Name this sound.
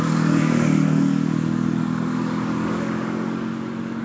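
vehicle engine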